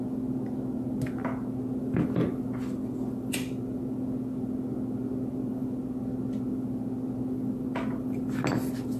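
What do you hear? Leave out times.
Scattered small clicks and taps of hands handling a stainless revolver and small metal sight parts.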